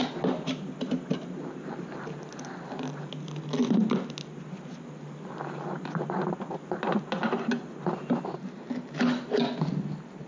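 Steel tire irons levering the last of a knobby dirt-bike tire's bead over a spoked wheel rim in small bites: irregular clicks and knocks of metal on the rim with rubber scraping, loudest about three and a half seconds in and again near the end.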